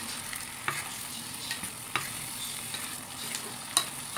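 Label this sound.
frying pan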